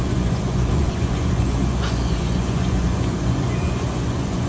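A steady low machine hum, like a motor running.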